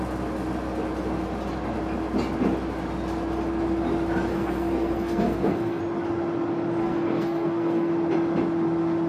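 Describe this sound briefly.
KiHa 110 series diesel railcar running along the track, heard from inside the car: a steady engine drone whose pitch creeps slightly upward, with a deep rumble that comes and goes and scattered clicks from the wheels on the rails while it crosses a steel truss bridge.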